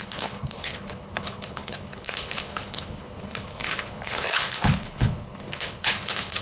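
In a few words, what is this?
plastic film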